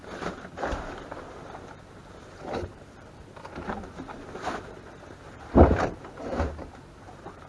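Irregular scrapes, knocks and splashes as the old electric water heater is rocked and tilted on the wet floor of a flooded crawl space. About seven separate noises, the loudest a heavy knock about five and a half seconds in.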